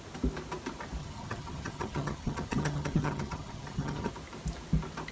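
Marker pen tapping and scratching on a whiteboard as words are written: a quick, irregular run of light taps, a few each second.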